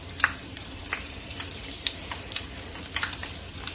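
Battered corn dogs frying in a pan of hot oil: irregular small crackles and pops of spitting oil over a low steady hum.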